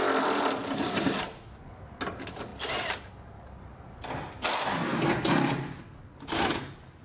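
Cordless Milwaukee M12 Fuel impact driver with a socket on an extension, running in bursts as it backs out the truck's factory 13 mm and 18 mm bolts. A long run comes at the start, then three shorter bursts, the last very brief.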